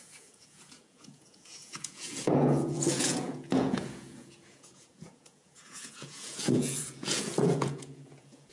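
Books being slid out of a tightly packed shelf: covers scuff and rub against their neighbours, with four sharp knocks as books strike the shelf, each ringing briefly, two together a few seconds in and two more near the end.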